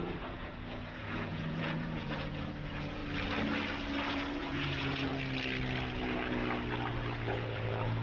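P-51D Mustang's Packard Merlin V-12 engine and propeller droning in a flypast. It grows louder, with its pitch sliding down about halfway through as the fighter goes by.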